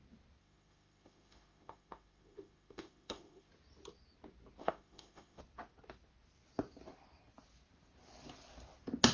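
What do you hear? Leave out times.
A four-wire cooker hood blower motor (K42RP2213) is run from its push-button switch block, a test of its new wiring.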